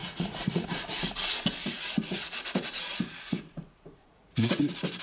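A small pad rubbed back and forth over a wooden stool seat, a scratchy stroke-by-stroke rubbing. It pauses for about a second near the end, then resumes with quicker strokes.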